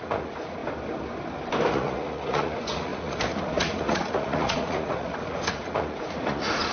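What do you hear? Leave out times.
Garbage truck machinery.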